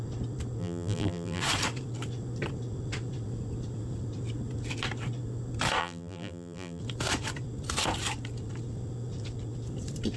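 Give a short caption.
Kitchen knife chopping leafy greens and an onion on a plastic cutting board: separate knife strikes against the board at uneven intervals.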